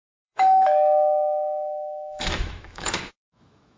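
Two-note ding-dong chime like a doorbell, a higher note then a lower one, ringing out and fading over about two seconds. It is followed by a short double rush of noise.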